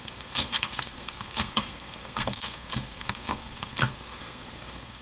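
Pink glitter slime being pressed and folded by fingers, giving about a dozen irregular sharp clicks and pops that stop a little after three and a half seconds in.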